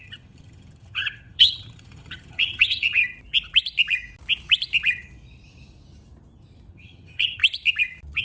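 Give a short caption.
Red-whiskered bulbul singing.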